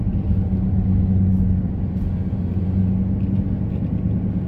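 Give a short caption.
Cabin noise inside a van driving slowly: a steady low engine hum with road noise.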